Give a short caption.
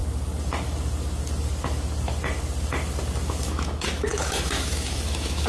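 A clothes iron is worked on a wet towel laid over a wood floor, giving sparse faint clicks.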